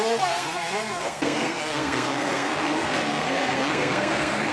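Motocross bike engines revving up and down as they race over the dirt track. At first one close engine rises and falls quickly in pitch. After about a second and a half the sound changes suddenly to several bikes revving together at a lower pitch.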